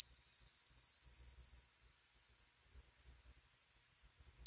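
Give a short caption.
A sine-wave sweep played through a pair of Jensen CS315 loudspeakers for a frequency-response measurement of their GRS tweeters. It is a single pure high tone gliding slowly and steadily upward to a very high pitch.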